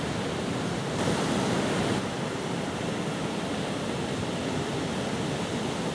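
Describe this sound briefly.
Ocean surf: waves breaking and washing in, a steady rushing noise that jumps in level abruptly a few times.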